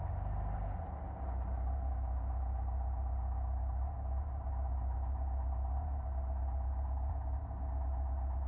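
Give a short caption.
Safari 400 helicopter's Titan 390 four-cylinder piston engine starting.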